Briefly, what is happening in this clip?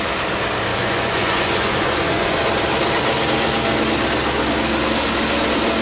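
Diesel locomotive hauling ballast wagons.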